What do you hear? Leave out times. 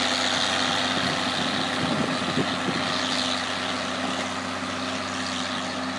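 Ford 8210 tractor's six-cylinder diesel engine pulling a reversible plough.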